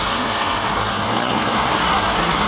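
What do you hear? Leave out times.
Diesel engine of a three-axle Liebherr mobile crane running steadily while the crane sits bogged down in deep mud.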